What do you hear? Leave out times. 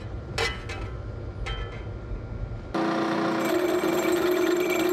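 A few knocks and clicks of metal being handled.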